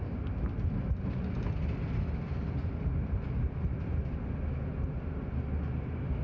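City bus running, heard from inside the passenger cabin: a steady low rumble of engine and road noise as it drives.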